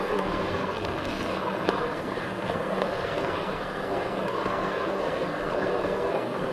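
Immersion blender running steadily with its blade head submerged in a pot of butternut squash soup, churning and puréeing the cooked squash.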